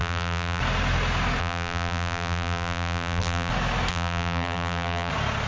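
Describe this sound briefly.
Engine of a Hoa Mai log truck loaded with acacia wood, running steadily as it crawls down a steep dirt hill track.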